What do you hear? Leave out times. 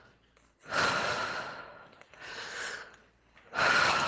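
A woman breathing deeply and audibly through the mouth in a paced breathing exercise, timed to rising onto tiptoes and sinking back.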